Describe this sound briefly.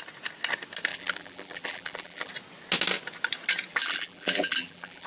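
Small clicks, taps and clinks of a screwdriver and metal parts being handled while a metal projector case is taken apart.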